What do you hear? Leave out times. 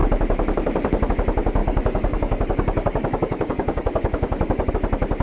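Helicopter rotor blades chopping in a fast, even beat.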